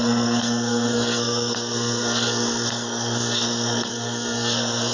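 Milking system running its clean-in-place wash: a steady electric hum from the vacuum pump motor, with a faint click a little more than once a second.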